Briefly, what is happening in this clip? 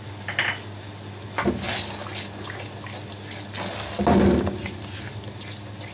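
A spatula stirring thick white sauce in a pan, scraping and knocking against the pan in a few separate strokes.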